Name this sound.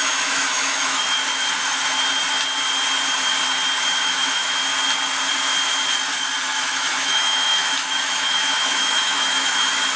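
food processor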